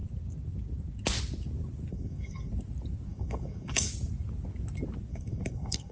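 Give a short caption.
Campfire crackling quietly.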